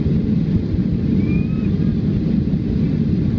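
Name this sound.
airliner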